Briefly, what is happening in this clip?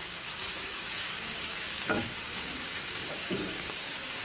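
Grated carrot, green chillies and garlic sizzling as they fry in ghee in a nonstick pan, stirred with a spoon.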